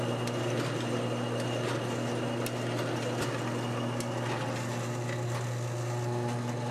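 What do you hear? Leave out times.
Antique electric washing machine running: a steady motor hum under continuous mechanical clatter and ticking from the cone-and-clutch drive beneath the tub.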